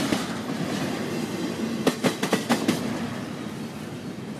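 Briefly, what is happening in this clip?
Double-stack intermodal freight train's well cars rolling past.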